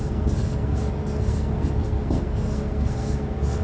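Marker scratching on a green board as Chinese characters are written, a series of short strokes about two a second, over a steady low room hum.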